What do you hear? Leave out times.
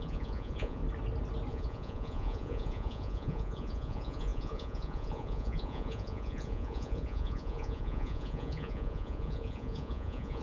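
Steady water trickling and dripping with many small splashes and bubbles, over a faint steady hum: the water circulation of a reef aquarium.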